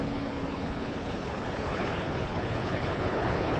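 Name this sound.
jet engine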